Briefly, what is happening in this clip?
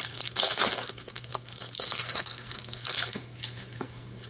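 Foil wrapper of a Topps trading-card pack being torn open and crinkled by hand.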